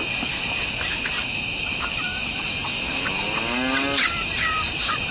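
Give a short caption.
Long farm-animal calls, each rising and falling in pitch.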